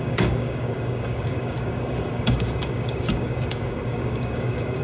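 Light taps and clicks of puff pastry being handled and folded on a perforated metal baking tray, with one sharper click about half a second in, over a steady low hum.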